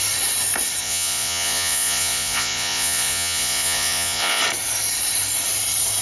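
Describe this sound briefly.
Oxy-fuel gas torch flame hissing steadily as it heats seized wheel nuts to free them.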